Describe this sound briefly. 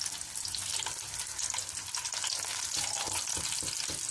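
Whole pearl spot fish shallow-frying in hot oil with ginger, garlic and curry leaves: steady sizzling with dense, continuous crackling.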